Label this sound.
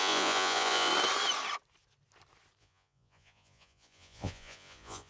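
chainsaw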